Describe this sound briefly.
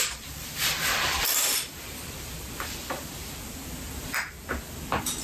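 Light, scattered clicks and taps of a small plastic sewing clip being picked up and fastened onto knit fabric, with the fabric shuffled and smoothed on the floor.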